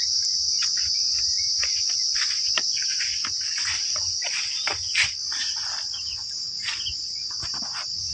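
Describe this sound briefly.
A steady, unbroken high-pitched insect chorus.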